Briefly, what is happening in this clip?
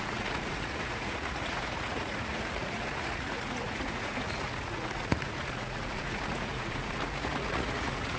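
Steady rain falling on pavement, an even hiss.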